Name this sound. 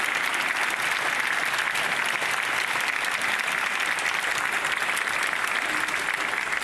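applause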